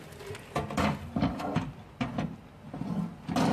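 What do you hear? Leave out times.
Knocks and clunks of a microwave door being opened and a plate of cookie dough set down on its glass turntable.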